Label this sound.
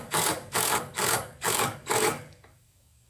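cordless drill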